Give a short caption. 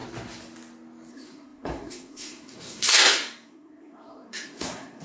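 A cardboard box set down on a stack with a thud.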